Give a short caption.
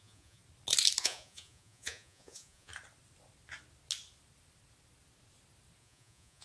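Small plastic jar of luster dust being twisted open and handled: a scatter of light clicks and ticks.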